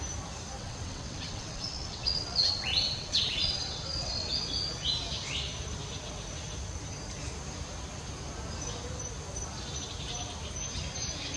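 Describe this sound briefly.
Outdoor ambience: a steady high insect drone.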